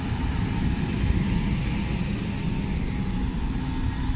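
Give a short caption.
S-Bahn Köln electric multiple unit moving past close by: a steady low rumble of wheels on the rails with a faint steady whine.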